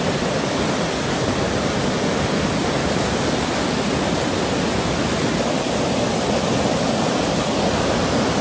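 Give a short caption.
Muddy floodwater rushing in a torrent across a road, a steady wash of water noise.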